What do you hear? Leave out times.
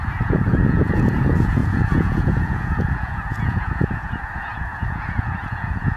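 A huge flock of snow geese calling all at once, a dense, unbroken din of honks with no single call standing out. An irregular low rumble swells and fades underneath.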